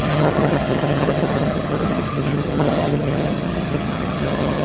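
Engine and propeller of a 42% scale aerobatic RC plane hovering nose-up, the engine note rising and falling as the throttle is worked.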